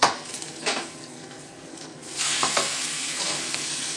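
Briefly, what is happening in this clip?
Wok stir-fry: garlic frying gently in the wok over a gas wok burner.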